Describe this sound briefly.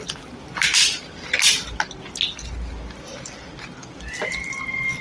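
Eating sounds.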